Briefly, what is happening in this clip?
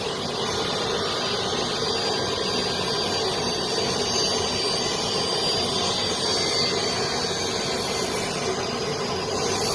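Industrial wood-cutting saw running steadily while a board is fed through it: dense machine noise with a thin, steady high whine over it.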